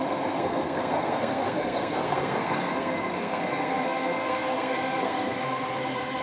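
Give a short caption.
Container wagons of a long intermodal freight train rolling past at speed, steel wheels running on the rails, with steady high squealing tones from the wheels running through.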